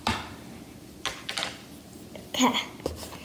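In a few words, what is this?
plastic toys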